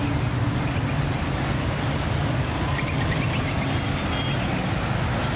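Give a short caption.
Steady road traffic: vehicle engines running.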